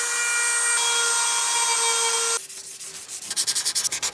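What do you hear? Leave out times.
Dremel rotary tool with a small carving bit running at a steady high whine as it grinds into black walnut, in several short edited stretches.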